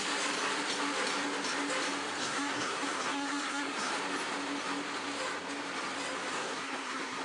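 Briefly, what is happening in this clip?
Freight train of loaded container flatcars rolling steadily past, its wheels rumbling and rattling on the rails.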